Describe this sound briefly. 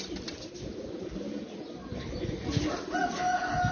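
A flock of domestic pigeons cooing, a continuous overlapping low murmur.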